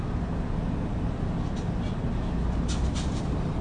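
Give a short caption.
Residential street ambience: a steady low rumble of distant traffic.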